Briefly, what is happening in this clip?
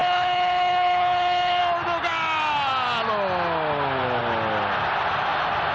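A TV football commentator's goal cry.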